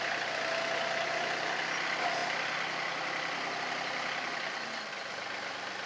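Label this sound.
tractor engine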